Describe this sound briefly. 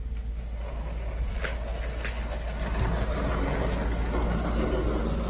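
Märklin Z-scale shunting locomotive running on its track: a faint whir and rattle from its small electric motor and gearing over a steady low hum, with a few sharp clicks.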